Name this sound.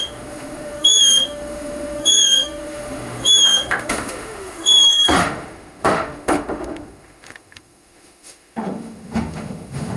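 clothes dryer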